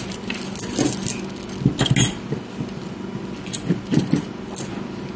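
Metal chain necklaces clinking as they are lifted and handled by hand: a few scattered, irregular clinks and jingles.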